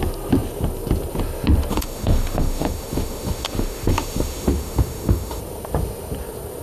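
Magnet-fishing rope being hauled in hand over hand over a wooden railing: irregular knocks and rubbing from the hands and rope against the rail, about two or three a second, dying away near the end.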